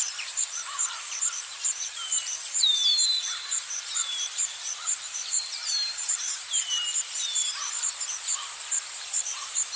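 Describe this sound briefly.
Woodland ambience that fades in: an insect chirping high and fast in an even pulse.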